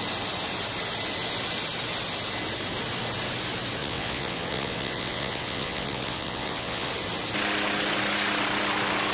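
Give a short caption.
MQ-8B Fire Scout unmanned helicopter running on deck: its turboshaft engine whines steadily under the rush of the spinning rotors. The sound shifts abruptly a few times and grows louder.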